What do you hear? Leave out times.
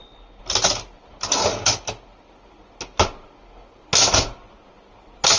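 Olympia Traveller De Luxe manual portable typewriter being typed on: quick runs of sharp keystroke clacks broken by short pauses.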